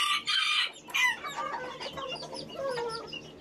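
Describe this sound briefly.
Chickens calling in their cages: roosters crowing and hens clucking over one another.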